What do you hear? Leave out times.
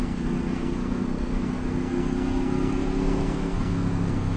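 Motorcycle engine running while riding, its pitch rising as it pulls and dropping sharply a couple of times.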